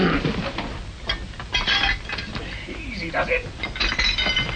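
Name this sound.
broken china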